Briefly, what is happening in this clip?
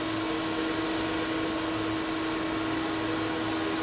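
Diatone 250 racing quadcopter's brushless motors and propellers whining as it flies around, over a steady hum.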